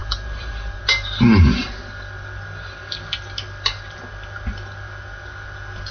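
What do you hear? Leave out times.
A metal fork clinking and scraping against a plate while scooping macaroni.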